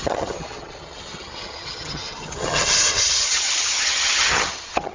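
A firework rocket's fuse sizzling, then about two and a half seconds in the rocket launches with a loud rushing hiss that fades out as it climbs. A single sharp crack comes near the end.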